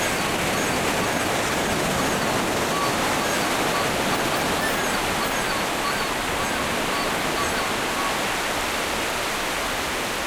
Ocean Waves Loop - Day
Recorded with Zoom H5 at night in Maine, USA. Same as my "Ocean Waves Loop - Night" sound but overdubbed squeaky toy sounds to imitate seagulls in the day.
ocean, field-recording, day, waves, sea, beach